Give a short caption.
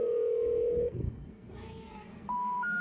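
Telephone signal tones laid over the soundtrack.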